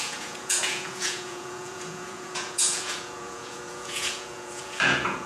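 Scattered clicks and knocks from a manual screen-printing press and its wooden screen frame being handled, the loudest a clunk about five seconds in.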